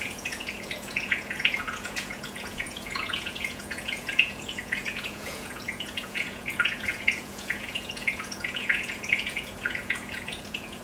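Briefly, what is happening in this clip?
Aquarium aeration: a steady stream of air bubbles rising and bursting at the water surface, heard as a constant patter of small plinks and drips over a low steady hum.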